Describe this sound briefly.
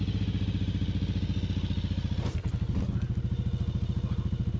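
Kawasaki KLR650's single-cylinder four-stroke engine running with an even, rapid thump at low speed.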